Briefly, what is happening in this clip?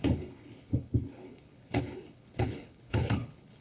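Guided knife sharpener's stone drawn back and forth across a clamped steel knife edge.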